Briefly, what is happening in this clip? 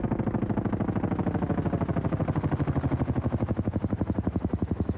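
Boeing CH-47 Chinook twin-turbine tandem-rotor helicopter flying overhead: fast, steady rotor blade thumping over a turbine whine.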